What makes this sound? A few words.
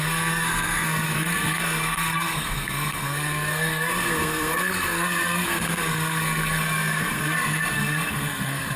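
snowmobile engine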